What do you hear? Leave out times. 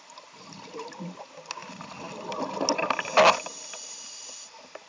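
Scuba regulator exhaust bubbles heard underwater through a sealed camera housing.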